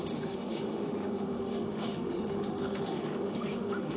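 Salmon roe and its liquid being poured into a metal mesh strainer over a sink, dripping and trickling through in many small, quick drips as the roe drains. A faint steady hum runs underneath.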